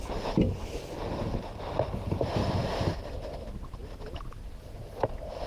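A few sharp, light knocks among soft rustling as fishing gear and the paddle are handled against the hull of a plastic kayak.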